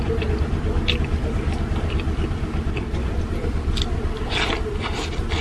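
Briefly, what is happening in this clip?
Eating by hand: chewing, with soft scrapes and clicks of fingers gathering rice in a stainless steel bowl, over a steady low hum.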